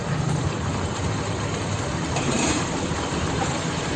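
One sharp knock of a metal spatula about two and a half seconds in, over a faint steady hiss.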